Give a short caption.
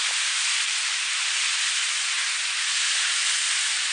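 Steady rushing hiss of surf and churning water, swelling and easing slightly in level.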